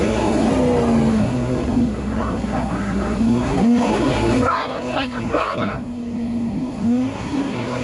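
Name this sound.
car engine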